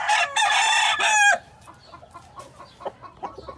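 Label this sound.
rooster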